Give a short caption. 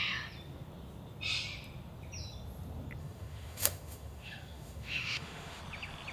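Sacred kingfisher calling.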